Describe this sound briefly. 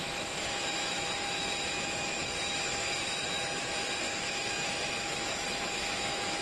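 Steady whine and rush of aircraft jet turbines: an even, unbroken noise with several high, constant whistling tones over it.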